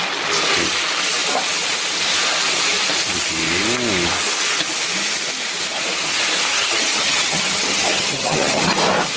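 Minced chicken larb mixture sizzling in hot oil in a steel wok, a steady frying hiss, while it is stirred and turned with a metal spatula.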